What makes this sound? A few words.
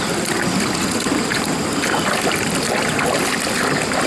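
water splashing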